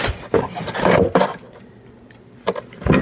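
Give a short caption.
Cardboard shipping box being opened by hand: flaps scraping and knocking.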